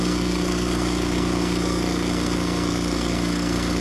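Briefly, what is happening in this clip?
Engine of a Timber Harvester bandsaw mill running steadily.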